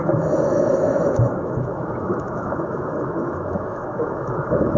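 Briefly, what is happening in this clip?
Underwater rushing noise of a scuba diver's breathing.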